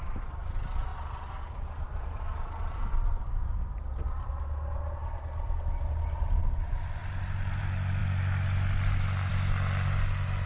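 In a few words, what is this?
light aircraft engine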